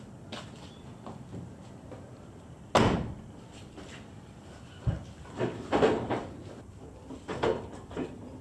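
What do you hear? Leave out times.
Irregular clunks and knocks from a 1991 Suzuki Vitara's drivetrain as its raised rear wheel is heaved round by hand in gear, turning the engine over.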